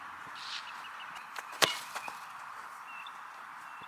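Open-air ambience with a steady hiss and small birds chirping, broken by one sharp thump about two seconds in.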